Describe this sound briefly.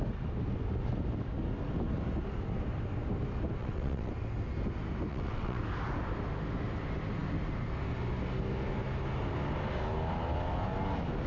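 Yamaha MT-09 three-cylinder motorcycle being ridden, heard under heavy wind noise on the microphone.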